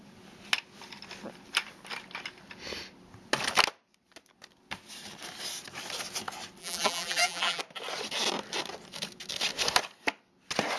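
Plastic packaging crinkling and rustling as parts are handled in a moulded plastic tray and a bagged remote control is lifted out, with many small clicks and knocks. There is a short quiet gap about three and a half seconds in, then busier crinkling.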